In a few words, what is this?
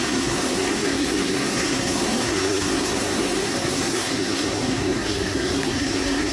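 bench grinder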